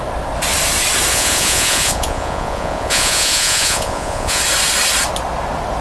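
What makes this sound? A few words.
airbrush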